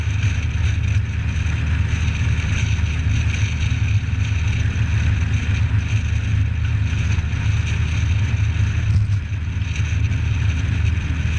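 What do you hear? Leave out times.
Suzuki Samurai 4x4 driving at road speed: its engine and the wind make a steady, dull, low rumble, heard through a GoPro's closed housing.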